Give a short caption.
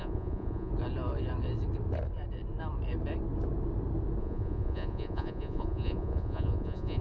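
Loud, steady road and engine rumble inside a moving Proton X50's cabin, with a man's voice talking on and off over it.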